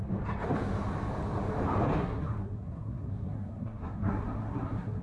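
Electric suburban train standing at a platform: a steady low electric hum from the car, with a few short knocks and clatters inside the car about a half, one and a half and three and a half seconds in.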